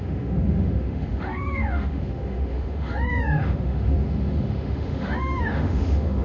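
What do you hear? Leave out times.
Newborn kittens mewing.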